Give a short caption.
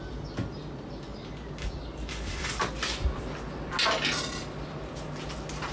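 Light kitchen clatter of dishes and utensils being handled: a few small clicks and knocks.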